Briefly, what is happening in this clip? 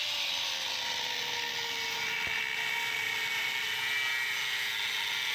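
Angle grinder with a cutting disc slicing through the steel shell of a rotary compressor: a steady motor whine over a harsh cutting hiss.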